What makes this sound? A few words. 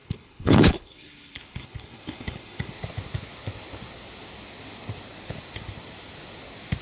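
clicks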